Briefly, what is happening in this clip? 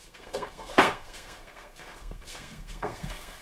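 Irregular knocks, clunks and clatter of things being handled and set down in a woodworking shop.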